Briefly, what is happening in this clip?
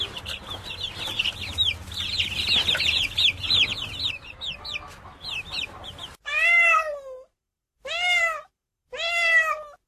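Baby chicks peeping rapidly and continuously.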